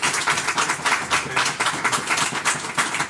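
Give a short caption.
Audience applauding, many quick overlapping claps.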